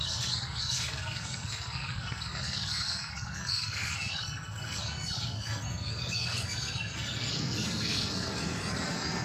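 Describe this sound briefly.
Many caged songbirds chirping and twittering in short, overlapping calls, over a steady low rumble of street traffic.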